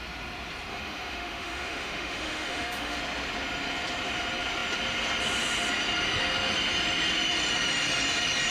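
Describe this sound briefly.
ICE 3 high-speed electric train pulling in and braking to a stop. Several high squealing and whining tones build up.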